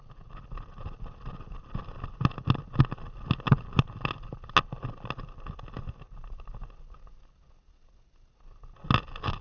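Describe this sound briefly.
A vest-mounted action camera rattling and knocking in its mount as the dog carrying it runs, a rapid jolting clatter with the footfalls.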